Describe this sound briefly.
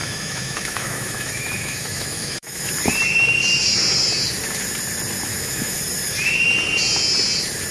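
Steady high-pitched drone of forest insects.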